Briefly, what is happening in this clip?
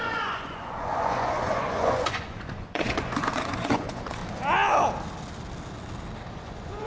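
Skateboard wheels rolling on rough asphalt in several runs, broken by the sharp snap of the tail popping and the crack and clatter of the board hitting the ground on landings and bails.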